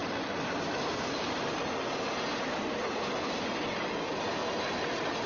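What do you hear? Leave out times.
A freight train of tank cars rolling past at close range, a steady loud rumble and clatter of steel wheels on the rails with a thin steady squeal from the wheels.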